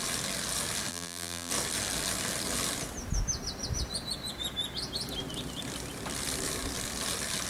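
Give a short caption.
Bird chirping played through a sound installation of lit birdhouses, over a steady high hiss.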